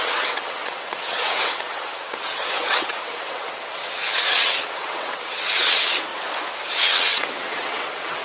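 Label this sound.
scraping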